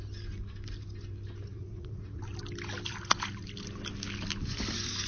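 A hooked crappie splashing and thrashing at the water's surface beside a boat, with the splashing heaviest near the end, over a steady low hum. A single sharp click comes about three seconds in.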